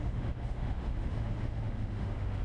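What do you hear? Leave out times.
BMW R1200 motorcycle's boxer-twin engine running steadily under way, with wind rush over the microphone.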